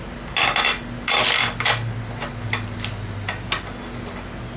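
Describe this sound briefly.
Small metal clinks and clicks from handguard mounting hardware being fitted into a motorcycle's handlebar end.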